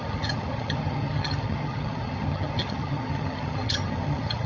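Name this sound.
thread adapter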